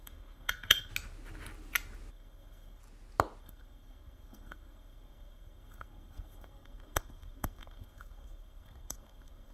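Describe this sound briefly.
Hands handling a small metal tin of model enamel paint and painting things on a cardboard-covered table.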